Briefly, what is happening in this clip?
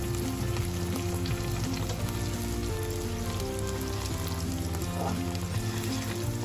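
Sujuk slices and eggs sizzling steadily in oil in a nonstick frying pan.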